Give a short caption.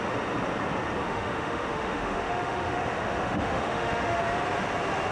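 Four-wheel drive driving on beach sand.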